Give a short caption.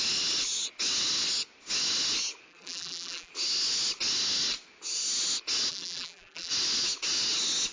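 Barn owl chicks hissing over and over: their raspy food-begging "snoring" calls, one hiss after another with short breaks in between.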